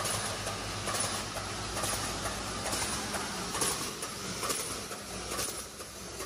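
Zipper bag making machine running, its cycle knocking about once a second over a steady low hum.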